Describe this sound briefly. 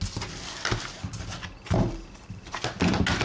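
A deck of oracle cards being shuffled by hand.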